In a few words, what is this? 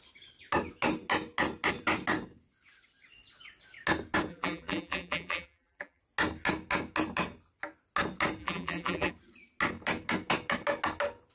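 chisel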